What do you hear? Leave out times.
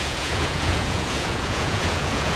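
Water rushing and splashing off the bow of a Jeanneau Merry Fisher 895 motorboat underway at sea, with heavy wind buffeting the microphone.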